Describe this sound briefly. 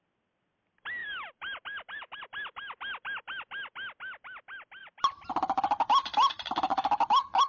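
Bird-lure recording of rails calling: white-breasted waterhen, watercock and crakes.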